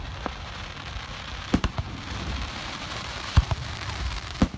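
Aerial fireworks bursting at close range: sharp bangs, two close together about two seconds in and single ones later, over a dense crackle of crackling stars.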